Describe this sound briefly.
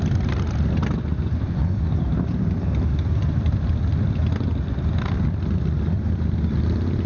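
Several motorcycle engines running at low speed, including the Honda Valkyrie F6C's flat-six under the camera, a steady low rumble with a few light clicks.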